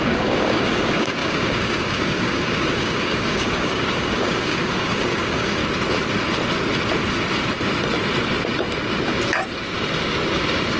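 Freight train's diesel-electric locomotives (CN ES44DC, BC Rail C40-8M, IC SD70) passing at close range: a steady, loud rumble of engines and steel wheels on the rail, with freight cars rolling by near the end. A few sharp clicks from the wheels, and one short squeak about nine and a half seconds in.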